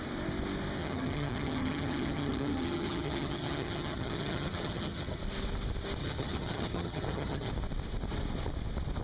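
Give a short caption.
Engine of a high-speed passenger water bus running at speed on the river, under a steady rush of water and wind.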